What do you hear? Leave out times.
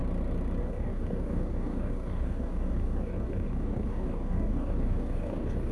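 Semi truck's diesel engine idling steadily, heard from inside the truck cab.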